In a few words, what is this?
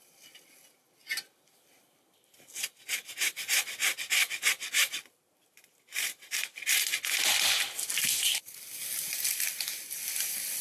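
hand saw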